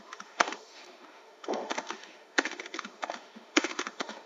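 Typing on a computer keyboard: several short, irregular runs of keystroke clicks.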